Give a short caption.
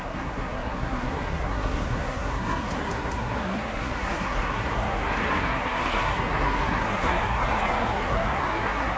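City street traffic: cars driving past on the road, each one's engine and tyre noise swelling and fading as it goes by, several times over the stretch.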